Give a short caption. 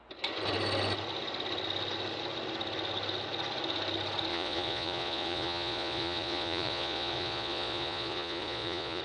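Homemade metal lathe running, with a large twist drill in the tailstock boring into a metal plate spinning in the chuck.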